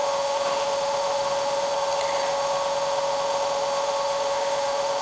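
Steady electrical hum with a constant mid-pitched whine of two tones, unchanging throughout.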